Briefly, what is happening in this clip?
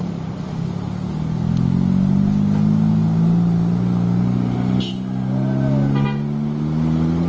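Big coach buses' diesel engines pulling round tight bends, their pitch climbing and dropping as they change gear. Two short horn toots swoop up and down in pitch.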